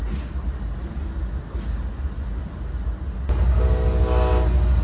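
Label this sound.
diesel locomotive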